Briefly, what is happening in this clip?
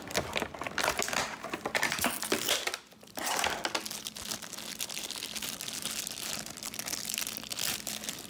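Clear plastic wrapping crinkling and crackling as it is handled and pulled off a figure and its plastic stand, in quick irregular crackles.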